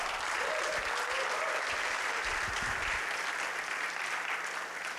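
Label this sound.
applause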